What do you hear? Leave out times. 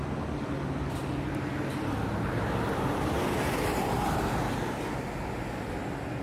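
Street traffic: a motor vehicle's engine running.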